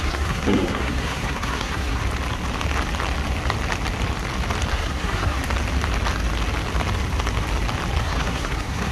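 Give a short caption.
Heavy rain drumming on an umbrella overhead in a steady dense patter, over a steady low rumble.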